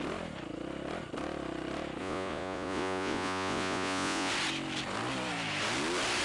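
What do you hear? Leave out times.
Motocross bike engines revving hard and easing off again and again, the pitch climbing and dropping with throttle and gear changes.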